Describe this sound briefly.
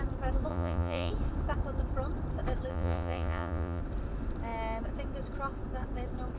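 Inside the cab of a moving Fiat Ducato-based motorhome: steady low engine and road rumble, with a woman talking over it.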